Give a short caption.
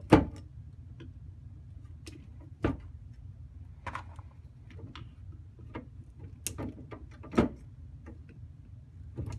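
Irregular sharp clicks and clacks of needle-nose pliers squeezing the latches on the wire connectors and pulling them off small 12 V battery terminals, with the occasional knock of a freed wire set down on the wooden bench.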